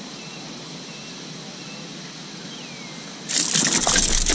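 Steady faint hiss with a few faint high chirps, then about three and a half seconds in a sudden loud run of irregular crackling, rustling and knocking close to the microphone as the angler handles a small bass and his gear.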